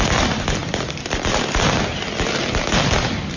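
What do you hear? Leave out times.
Mascletà firecrackers going off in a dense, unbroken barrage of rapid bangs, like a continuous machine-gun rattle, very loud throughout.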